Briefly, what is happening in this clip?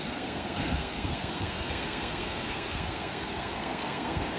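Wind buffeting the microphone over the steady wash of surf on a beach.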